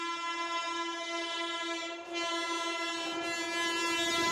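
Electric locomotive's horn sounding in two long, steady blasts with a short break between. Near the end the pitch drops as the locomotive passes, and the rumble of the train takes over.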